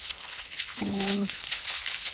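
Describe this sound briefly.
Small plastic zip-lock bags of diamond-painting drills crinkling faintly in short, scattered rustles as they are picked up and set down.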